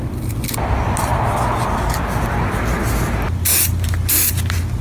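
Krylon aerosol spray paint can giving short bursts of spray, two in quick succession in the second half and a third starting at the very end.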